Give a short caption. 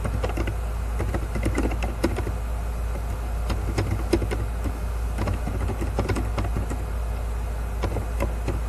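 Typing on a computer keyboard.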